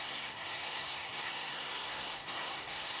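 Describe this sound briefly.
Steady workshop machine noise with a hiss, dotted with small clicks and knocks of tools on the scooter's metal stem as its bolts are taken out.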